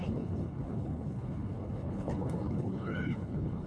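Wind buffeting the microphone: a steady low rumble. A short high call from a voice on the field cuts through about three seconds in.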